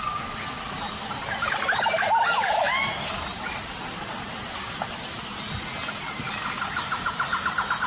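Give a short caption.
Natural forest ambience.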